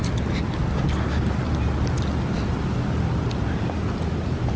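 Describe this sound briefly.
Outdoor ambience with a steady low rumble of wind on the microphone over distant city traffic.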